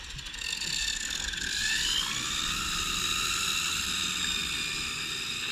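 Geared electric motor and three-blade propeller of a quarter-scale RC Piper PA-18 floatplane whining under power on its take-off run across the water. The pitch rises about one and a half seconds in as the throttle opens, then holds steady.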